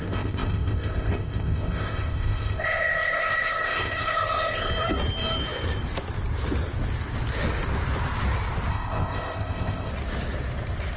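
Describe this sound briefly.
Wind buffeting the microphone of a camera on a moving mountain bike, with rattles and knocks from the bike over rough ground.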